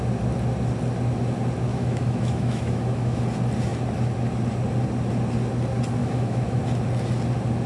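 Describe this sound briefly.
Steady, unchanging machine hum, like an electric fan or appliance motor running, with a few faint light clicks of plastic cutlery against a plate.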